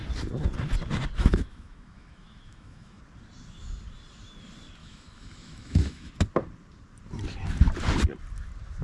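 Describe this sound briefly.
Irregular knocks, bumps and rubbing from moving about in a plastic kayak while handling a caught sunfish, with small water sloshes and splashes against the hull.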